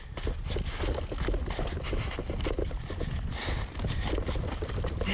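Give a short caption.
Mountain bike, a Norco Range, ridden fast down a dirt trail and heard through a GoPro. Wind rumbles on the microphone while the tyres rip through loose dirt, and the chain, frame and suspension rattle and clatter over roots and rocks.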